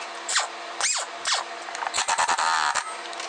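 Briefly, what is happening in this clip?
Metal and plastic engine parts knocking and scraping together as the plastic fan assembly and cup are fitted by hand onto a small engine's flywheel. There are a few separate knocks and scrapes.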